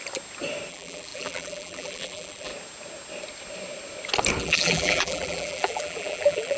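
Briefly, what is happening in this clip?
Water gurgling and sloshing around the camera.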